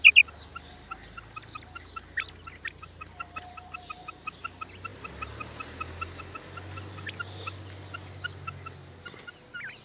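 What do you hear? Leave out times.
Female quail calling: short, high, rising notes in twos and threes.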